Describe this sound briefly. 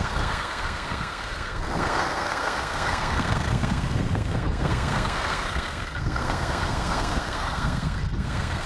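Wind rushing over the microphone and skis scraping and hissing on packed snow during a downhill ski run, swelling and easing with the turns.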